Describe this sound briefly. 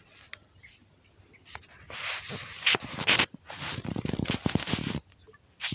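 Clothing rubbing and scraping against the phone's microphone.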